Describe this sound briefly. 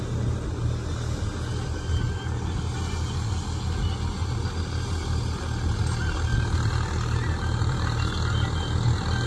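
Swaraj 855 tractor's diesel engine running steadily under load, driving a straw reaper that chops wheat straw and blows it into a trolley.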